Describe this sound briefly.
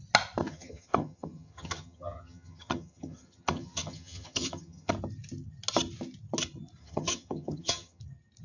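Mudfish broth boiling in a pan on a gas stove, its bubbles popping in short, irregular clicks over a steady low hum.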